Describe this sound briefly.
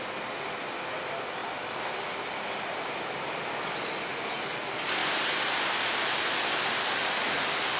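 Automatic car wash bay with a steady machine hum.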